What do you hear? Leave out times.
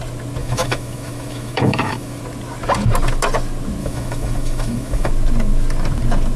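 Small screwdriver driving the back screws into the metal standoffs of an Apple ProFile controller board: scattered clicks and taps of metal on metal.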